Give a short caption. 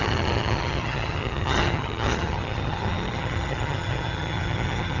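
1989 Kenworth T800 semi truck's diesel engine running steadily as the truck drives off.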